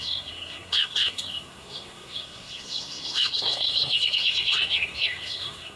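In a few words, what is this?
songbird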